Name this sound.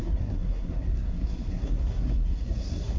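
motorcycle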